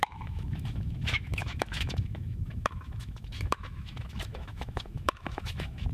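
Pickleball rally: a Dura 40 plastic ball struck back and forth with solid paddles, giving sharp pops roughly a second apart. A steady low rumble runs underneath.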